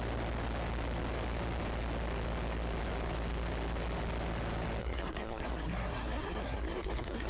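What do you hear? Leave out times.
Cessna 172's piston engine and propeller running steadily, heard inside the cabin as a loud, even drone with a heavy low rumble and airflow hiss, on final approach.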